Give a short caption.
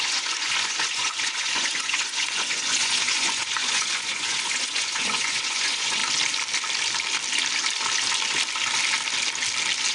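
Batter-coated chicken pieces deep-frying in hot oil, a steady, dense sizzle and crackle.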